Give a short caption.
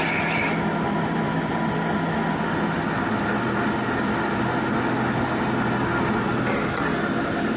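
Bed mill with a boring head running in a cast iron sleeve.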